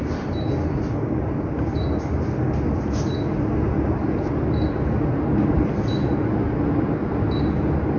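Kenwood 1238S inverter split air conditioner's indoor unit giving short, high single beeps about every second and a half, six in all, each one answering a press of the remote's Health button. Eight such presses reset the unit so it can be paired with the AC Freedom app.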